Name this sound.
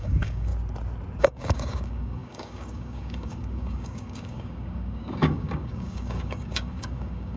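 cutters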